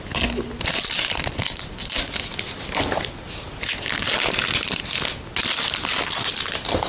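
Foil trading-card booster pack crinkling and tearing as it is handled and opened by hand, in irregular bursts.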